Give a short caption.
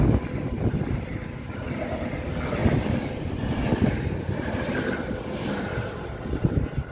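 Passing passenger train, the Považan express, heard going by on the main line and fading away as it recedes.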